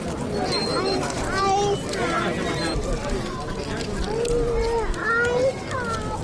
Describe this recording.
The seller screams:Ice cream! Ice creme! And two year old Franca askes for ice cream only an instant later, even though she does not speak nor understand spanish. Is she bored? asks my cousin. No, she just wants ice- cream.